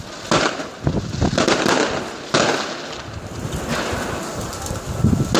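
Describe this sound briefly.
Aerial fireworks bursting: an irregular series of sharp bangs, many in quick clusters, with crackling between the bursts.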